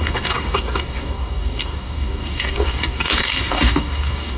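Low steady hum of a car idling, heard inside the cabin, with a few light clicks and rustles a little after three seconds in.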